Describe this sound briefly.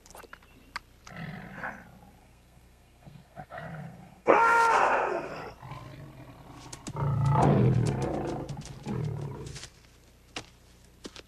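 Black panther growling and roaring in a string of bursts.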